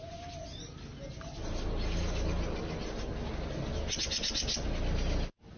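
A caged jenggot mini songbird giving one rapid, high chattering call of about eight quick notes, under a second long, near the end, over a low rumble.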